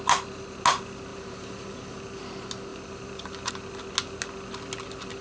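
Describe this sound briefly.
Garcia Mitchell 300 spinning reel's bail wire being worked open and snapped shut, a series of sharp metal clicks.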